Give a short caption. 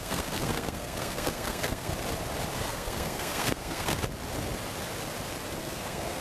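Ride noise from an open motorbike-drawn tuk-tuk trailer in city traffic: a steady rumble of engines and wind with frequent sharp knocks and rattles from the trailer, and horns tooting in the traffic.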